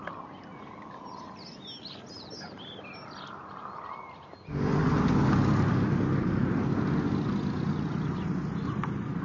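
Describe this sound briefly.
Birds chirping and calling over a lake, with a few longer, lower calls among the quick high chirps.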